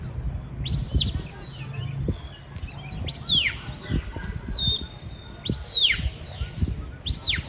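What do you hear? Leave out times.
A sheepdog handler's whistle commands to a working dog.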